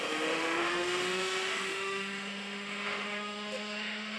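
Small gas-turbine engine of a radio-controlled model jet in flight overhead: a steady rushing jet noise with a whine, one tone slowly rising in pitch, growing fainter over the last couple of seconds.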